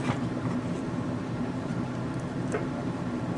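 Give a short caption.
Wire cutters snipping and trimming back a headlight harness's wires: scattered sharp clicks.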